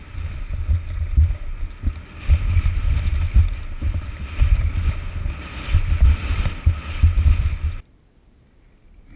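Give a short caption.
Mountain bike ridden fast down a rough forest trail, heard from a camera on the bike or rider: wind rumble on the microphone with frequent sharp knocks and rattles as the bike hits bumps and roots.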